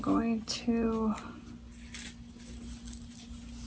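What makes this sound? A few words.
voice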